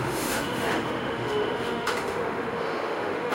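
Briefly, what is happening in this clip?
Scattered small metal clicks and clinks of bicycle parts being handled during assembly, the front wheel, axle nuts and washers being fitted to the fork, over a steady background hiss.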